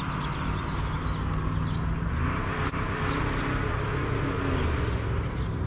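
Steady low rumble with a hiss over it, unbroken and even in level.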